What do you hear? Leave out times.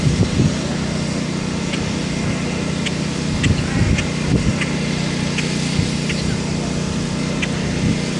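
A steady low mechanical hum, with scattered low thumps and a few faint ticks.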